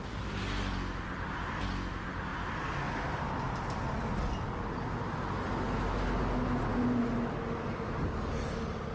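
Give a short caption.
Road traffic passing close by on a highway: cars and trucks going by one after another, with tyre hiss and engine noise swelling and fading as each one passes.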